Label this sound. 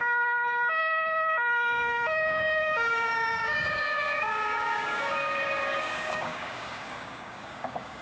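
police siren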